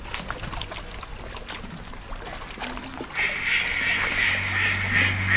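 Footsteps and scattered knocks on a decked marina pier. About three and a half seconds in, an animal's rapid run of high, pulsed calls begins and lasts about two seconds. Near the end a low, steady motor hum sets in.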